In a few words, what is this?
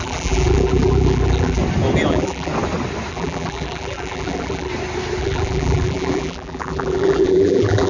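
car engine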